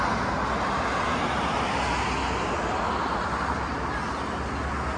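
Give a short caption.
Road traffic: a steady rush of vehicle engine and tyre noise.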